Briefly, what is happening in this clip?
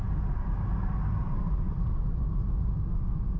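Car driving, a steady low road and engine rumble.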